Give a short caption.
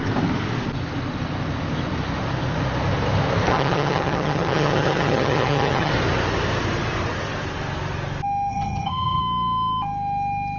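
Off-road trucks' engines running as they crawl up a dirt trail.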